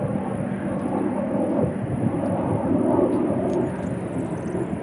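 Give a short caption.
Distant low rumble of a passenger train's diesel locomotives, Amtrak ALC42 Chargers and P42s, working along the line, heard far off as a steady noise with no distinct beats.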